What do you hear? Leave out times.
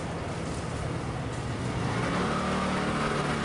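Steady low rumble of road traffic.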